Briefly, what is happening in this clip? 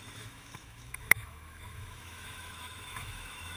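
Arctic Cat T660 four-stroke snowmobile engine running steadily underway, with wind noise on the helmet microphone.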